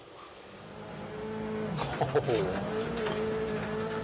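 Rally car engine heard through the onboard camera, fading in after about a second and then running at a steady pitch. A voice cuts in briefly about halfway through.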